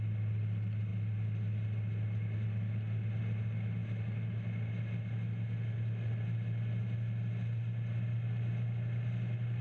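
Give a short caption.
Motorcycle riding at a steady cruising speed: the engine's constant low drone mixed with wind and road noise on the bike-mounted microphone, with no change in pitch.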